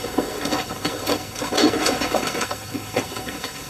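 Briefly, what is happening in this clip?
Light rustling and small taps as a tape measure is handled against a padded dress form.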